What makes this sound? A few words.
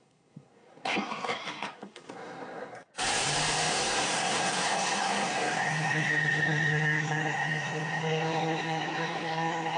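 food processor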